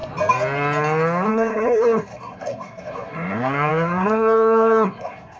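An ox mooing twice: two long calls that each slide up in pitch, hold steady, then cut off sharply.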